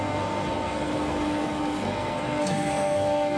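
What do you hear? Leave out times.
Hydraulic power unit of a CNC press brake, an electric motor driving the pump, running with a steady hum made of several held tones.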